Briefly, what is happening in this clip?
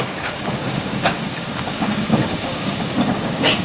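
Andrew Barclay 0-6-0 saddle tank steam locomotive moving slowly.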